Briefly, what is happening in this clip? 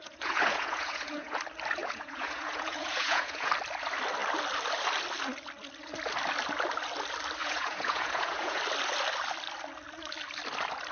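Wet mud and shallow water sloshing and trickling as a plastic slotted basket is scooped through the muck of a drained rice field and water drains out through its slots.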